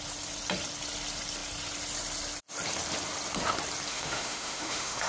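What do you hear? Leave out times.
Chicken and zucchini sizzling in a sauce in a frying pan, with a spoon clicking against the pan now and then as it is stirred, over a steady low hum.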